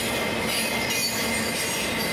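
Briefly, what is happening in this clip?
Double-stack intermodal freight train's well cars rolling past at steady speed. A continuous loud rumble of steel wheels on rail carries a steady, thin high wheel squeal and scattered clicks.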